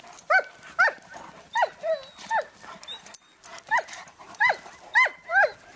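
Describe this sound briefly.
A dog giving a string of about a dozen short, high-pitched barks or yelps, each falling in pitch.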